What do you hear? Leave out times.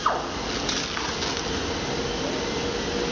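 Steady machinery hiss and hum in a tire retreading shop.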